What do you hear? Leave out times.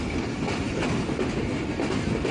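Passenger train running at speed: a steady rumble of the coaches with the clickety-clack of wheels over rail joints.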